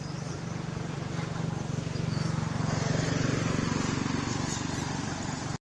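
Steady low engine hum of a motor vehicle running, under a broad wash of outdoor noise; the sound drops out for about half a second near the end.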